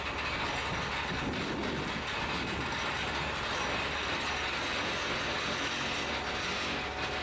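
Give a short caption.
GNR N2 class 0-6-2 tank locomotive 1744 rolling slowly down off a low-loader trailer with its brakes applied to hold it back, a steady rough mechanical noise over a low hum. Bystanders say it doesn't sound that healthy.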